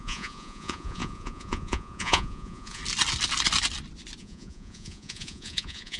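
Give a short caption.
Plastic ramen noodle packet crinkling and dry noodles crumbling into a pot.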